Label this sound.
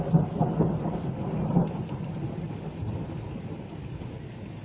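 thunder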